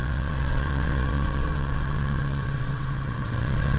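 Polaris Sportsman ATV engine running at a low, steady speed while riding.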